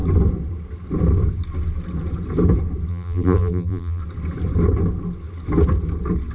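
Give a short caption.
Single racing scull under way: a steady low wind-and-water rumble on the boat-mounted microphone.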